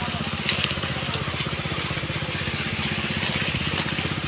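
A small engine running steadily at idle, with a fast, even pulsing beat.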